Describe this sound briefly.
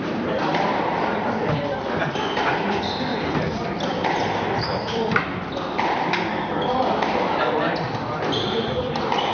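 A squash rally: the ball cracks off the rackets and slaps against the court walls many times, with short high squeaks from the players' shoes on the wooden floor, all echoing in the court.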